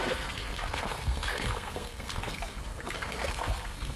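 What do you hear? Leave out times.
Hooked catfish thrashing at the surface of a pond as it is pulled in on a pole and line, a run of irregular splashes and sloshes that comes in waves.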